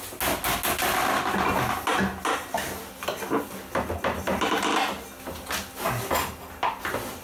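Plastic belt guard and fan grille of an ABAC air compressor being worked loose by hand: irregular clicks, knocks and plastic rattling.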